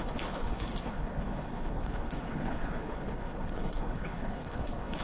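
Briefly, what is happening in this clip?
Steel .177 BBs being loaded by hand into a CO2 pistol's stick magazine: scattered small metallic clicks.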